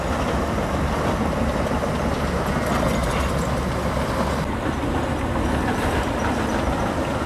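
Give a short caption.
Komatsu D65P crawler bulldozer's diesel engine running with a dense mechanical clatter.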